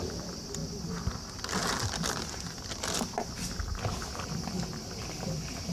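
Hands mixing dry, light dango bait powder into damp bait in a plastic bowl: faint soft rustling and crumbling with a few light ticks, over a steady high hiss.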